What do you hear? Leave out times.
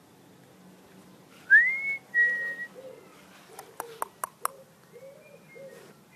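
Whistling.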